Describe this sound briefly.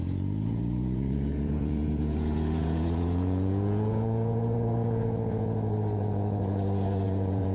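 A motor vehicle engine running under way. Its pitch dips.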